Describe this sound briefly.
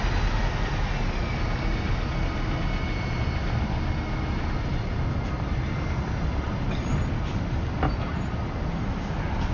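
Loud, steady rumble of heavy city traffic, with a few whines gliding up and down over it.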